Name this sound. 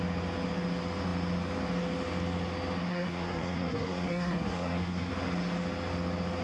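jetfoil engines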